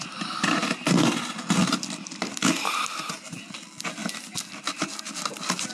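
Cardboard shipping box being worked open by hand: irregular scrapes, crinkles and sharp clicks of cardboard and packing tape.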